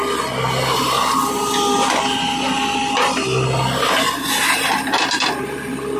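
JCB 3DX backhoe loader running steadily as it digs and dumps soil, with a short rattle of clanks about four and a half seconds in.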